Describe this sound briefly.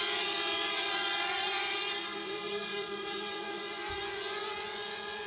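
Mini racing quadcopter hovering.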